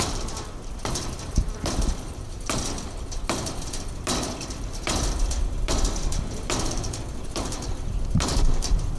Dorset AONB, Dorchester, Dorset, UK - fence
Contact mics on a wire fence.
29 June 2015, 11:30